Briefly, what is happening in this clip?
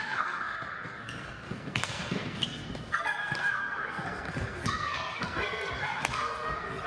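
Children shouting and calling to each other in a large, echoing sports hall, with scattered sharp clacks of plastic hockey sticks hitting the ball and the floor.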